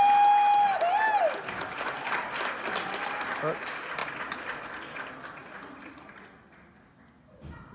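Audience cheering and applauding: a loud held whoop of about a second and a short second note, then clapping that fades out over several seconds.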